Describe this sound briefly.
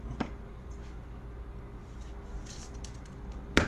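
Light clicks and taps of a clear plastic card holder being handled.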